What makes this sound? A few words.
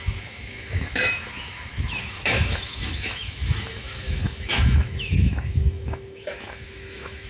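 footsteps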